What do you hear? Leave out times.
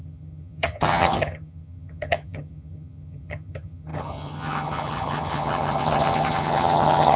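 Lionel O-27 Santa Fe Warbonnet toy train running: a few sharp clicks.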